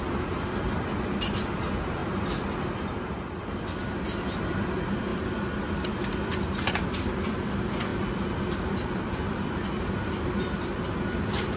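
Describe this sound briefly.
Steady cabin noise of an Airbus A380 in flight: a constant rumble and hiss of engines and airflow. A few light clinks of cutlery and dishes on the meal tray sound now and then.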